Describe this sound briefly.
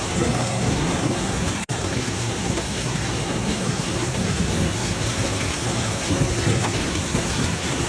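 Large hailstones mixed with heavy rain pelting a lawn and gravel yard, a dense, steady clatter and hiss of countless impacts.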